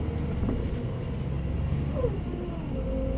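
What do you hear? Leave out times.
MAN NG 313 articulated city bus under way, heard on board: its diesel engine drones deep and builds as the bus pulls, with a thin whine gliding up and down in pitch from the ZF automatic gearbox drivetrain.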